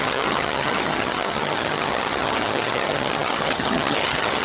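A creek running: a steady rush of flowing water. A single sharp knock about three-quarters of the way through, with a few soft low thumps just after it.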